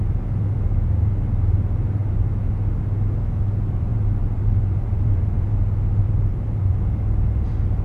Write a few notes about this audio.
sound of the bridge on the +15 walkway Calgary